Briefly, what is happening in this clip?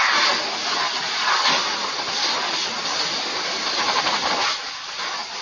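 Pressure-washer lance jet spraying with a steady hiss.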